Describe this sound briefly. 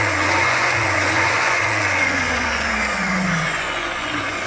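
Electric angle grinder switched on for a test run after its faulty power switch was repaired.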